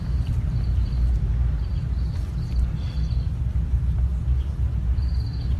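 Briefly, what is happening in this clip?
Low wind rumble on the microphone, with a small bird's short high chirps repeated in runs of three or four.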